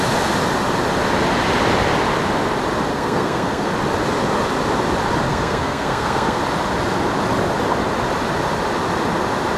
Funchal, hotel district, pier - crevice in the pier floor
recording of the insides of a hollow, concrete pier. microphones very close to a small opening in deteriorated concrete. the pulsing swish sound is made by air being pushed by the big waves through the small crack. muffled conversations.
Funchal, Portugal